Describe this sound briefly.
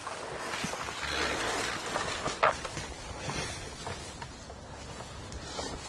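Two bull moose sparring, their antlers clashing.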